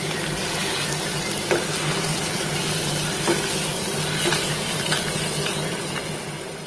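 Crab curry sizzling and bubbling in a pan on a gas burner, its water just added, while a wooden spatula stirs it and knocks against the pan a few times. The sizzling fades out near the end.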